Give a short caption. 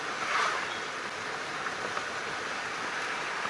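Steady road noise inside a moving car's cabin.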